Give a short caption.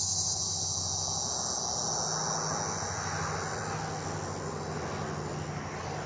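Insects droning in the trees.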